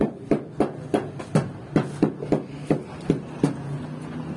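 A quick run of about a dozen sharp knocks, roughly three a second, that stops a little before four seconds in.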